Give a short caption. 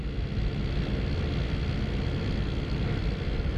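Motorcycle engine running under way, with steady road and wind rush on the rider's microphone. A few groups of brief high chirps come and go.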